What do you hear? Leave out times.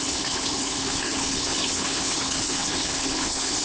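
Chopped onion sizzling as it fries in hot oil with cumin seeds in a nonstick frying pan.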